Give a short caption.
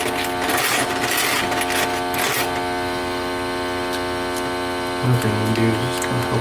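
Steady electrical hum with many overtones from the running LCD separator bench equipment.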